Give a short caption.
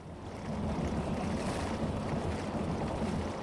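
A quiet steady hum.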